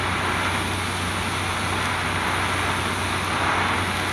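TIG welding arc at 150 amps burning steadily as filler rod is fed into the weld puddle: an even hiss with a low steady hum underneath.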